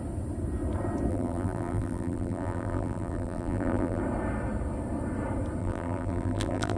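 Distant engine of a passing vehicle: a steady low rumble with a hum that drops in pitch near the end as it goes by.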